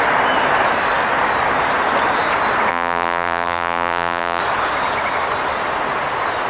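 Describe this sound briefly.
Steady rush of distant traffic, slowly swelling and fading.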